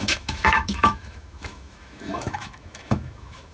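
A few sharp knocks and clatters of objects being handled, bunched in the first second, then a single knock a little after three seconds.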